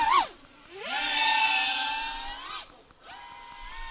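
A 5-inch FPV quadcopter's brushless motors (T-Motor F40 Pro, 1950 kV) whining under throttle at takeoff and in flight. There is a quick wobbling rise in pitch, then a long whine that climbs slightly before cutting off, and a shorter whine near the end.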